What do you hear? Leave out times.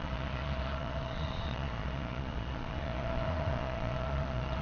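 Distant Boeing 737-800's CFM56 turbofan engines running steadily while the jet holds on the runway.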